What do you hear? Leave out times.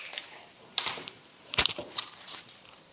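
Craft paper and a plastic cup being handled: irregular crinkling and rustling with small clicks, and one sharp click late on.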